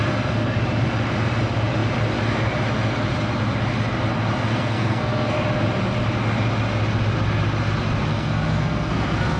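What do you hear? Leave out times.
Komatsu 930E haul truck's diesel engine running steadily as the truck raises its dump body, with a track-type dozer working alongside.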